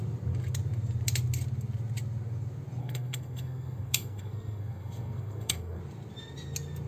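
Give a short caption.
Sharp clicks and snaps of a metal spudger prying apart a keypad mobile phone's plastic housing, scattered irregularly.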